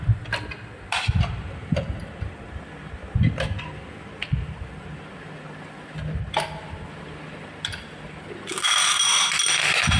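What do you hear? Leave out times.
Handling sounds of a plastic toy truck being set against a wooden marble run: scattered light knocks and clicks.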